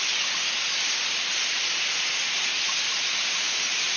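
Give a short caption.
A huge flock of black birds calling all at once, their chatter merged into a steady, even hiss with a few faint single calls standing out.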